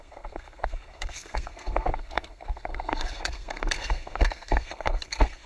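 Rapid, irregular footfalls of a dek hockey player running on plastic sport-court tiles, heard from a body-worn camera, mixed with the clack of the stick on the ball and the court.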